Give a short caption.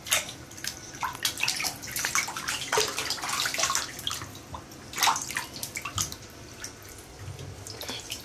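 Pembroke Welsh corgi puppy splashing about in shallow bathtub water, with irregular splashes and sloshing and a few sharper slaps of water.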